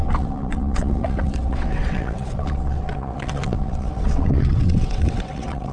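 Boat engine running steadily, with scattered light clicks and a louder low rush about four and a half seconds in.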